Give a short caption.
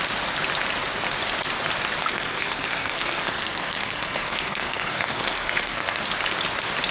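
Steady rain: a dense patter of drops ticking over an even hiss, with a few louder drops standing out.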